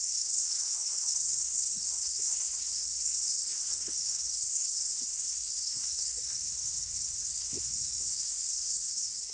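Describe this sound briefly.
Steady high-pitched insect chorus.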